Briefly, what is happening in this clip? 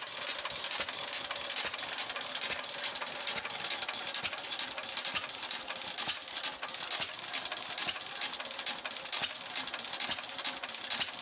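Nelson Brothers 5 hp governed single-cylinder stationary engine running steadily under its governor, driving a belted buzz saw, with a rapid regular firing beat.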